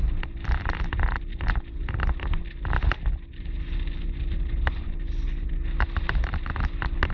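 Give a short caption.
Small motorboat under way: the engine drones steadily while the hull slaps and crackles through choppy water, with many irregular sharp hits of spray and chop.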